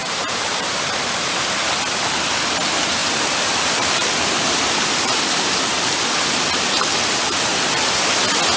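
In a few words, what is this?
river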